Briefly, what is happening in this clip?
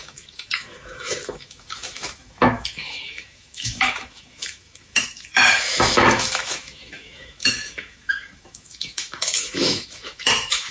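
A metal spoon clinking and scraping in a metal pan of soup, with sipping and eating from the spoon in between. Short irregular clicks throughout.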